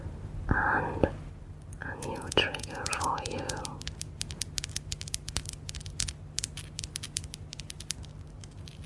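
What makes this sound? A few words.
fingernails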